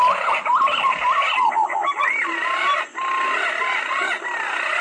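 Green pigeons (punai) whistling: many short, overlapping calls that glide up and down, some with a rising hook, one after another throughout. A low thump sounds near the end.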